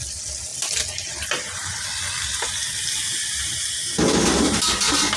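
Raw squid going into a metal wok of thickened soy-vinegar adobo sauce and being stirred with a wooden spatula: sizzling with a few light knocks of the spatula on the wok, then a loud burst of sizzling and scraping about three and a half seconds in that fades over a second or so.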